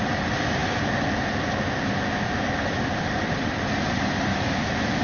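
Insignia portable air conditioner running in fan-only mode: a steady rush of air with a faint high whine. Its cooling has not yet started, so the air it blows is not cold.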